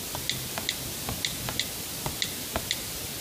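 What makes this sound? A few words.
clicks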